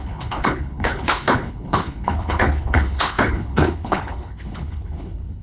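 Table tennis rally: the ball clicking off paddles, one faced with Xiom Omega VII China Guang rubber, and bouncing on the table in quick, uneven succession. The clicks stop about four seconds in.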